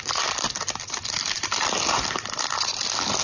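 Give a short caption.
Foil wrapper of a 2020 Topps Series 1 baseball card pack being torn open and crinkled by hand.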